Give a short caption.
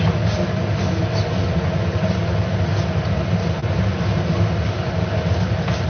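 Pressure cooker whistle.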